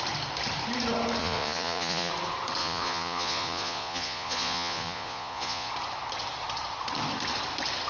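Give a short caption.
Skipping rope striking a hardwood floor in a steady run of taps, with the rope swishing through the air between strikes.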